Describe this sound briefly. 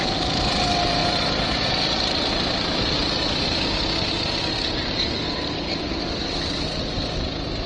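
Go-kart engines running on the track, their pitch rising and falling as the karts accelerate and brake through the corners.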